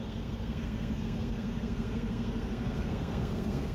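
Steady low rumble of an idling motor vehicle engine.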